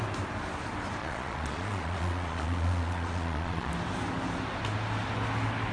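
City traffic noise: a steady rush with a low engine hum that swells and fades a couple of times.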